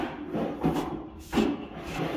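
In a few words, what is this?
broom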